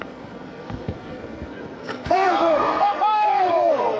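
A basketball thumps softly a couple of times. About two seconds in there is a sharp knock, and men break into loud, excited shouting and whooping that carries on.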